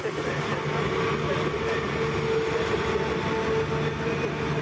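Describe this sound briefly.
The Grand Éléphant's diesel-driven hydraulic machinery running steadily as the mechanical elephant moves.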